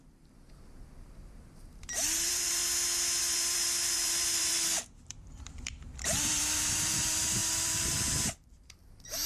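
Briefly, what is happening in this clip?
Small cordless Ridgid drill spinning a thread-cleaning brush in the threaded bolt holes of an engine block, cleaning the threads.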